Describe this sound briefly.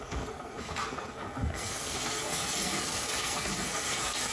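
Soup boiling in a glass pot on an electric coil stove.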